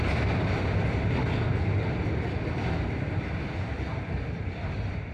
Nolenai, Lithuania, fence in the wind
half abandoned warehouse. metallic fence around it. windy day and contact microphones
Utenos apskritis, Lietuva